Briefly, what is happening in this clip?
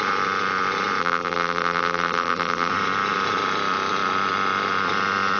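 GO GX5-R nitro engine in an RC buggy revving in a string of quick throttle blips, each rising and falling in pitch.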